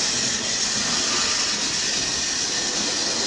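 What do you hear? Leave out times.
OO gauge model locomotives running on set track: a steady, even whirring hiss of their small electric motors and wheels on the rails.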